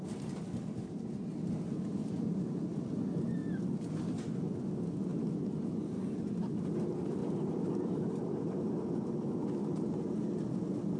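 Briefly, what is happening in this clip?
Steady low rumble of a Boeing 737-300 on the ground just after landing, heard from inside the passenger cabin.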